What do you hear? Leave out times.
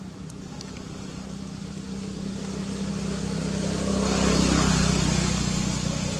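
A motor vehicle driving past.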